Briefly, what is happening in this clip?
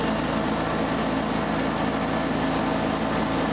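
John Deere X585 garden tractor's engine running steadily at an even pitch as the tractor drives along the road.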